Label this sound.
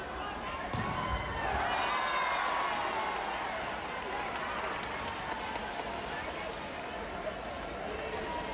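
volleyball crowd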